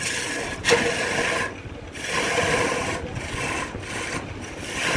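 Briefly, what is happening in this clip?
Wood lathe spinning a large wooden blank while a hand-held turning chisel scrapes and cuts into it, a rasping cut that comes and goes with short breaks.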